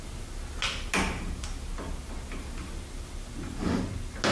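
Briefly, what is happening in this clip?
Scattered sharp clicks of a hand driver working the small T25 bolts on a 48RE transmission valve body.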